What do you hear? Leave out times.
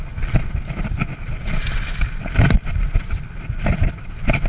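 Mountain bike descending a rough dirt singletrack at speed, heard from a camera riding on the bike or rider: a steady low rumble from the tyres on the ground, with frequent sharp knocks and rattles as the bike hits roots and stones.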